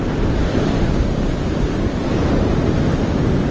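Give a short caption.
Sea surf breaking and washing up a shingle beach in a steady rush, with some wind across the microphone.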